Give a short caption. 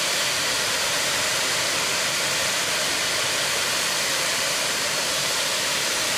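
Rebuilt Bulleid Battle of Britain class steam locomotive 34053 standing with steam blowing off hard at its safety valves.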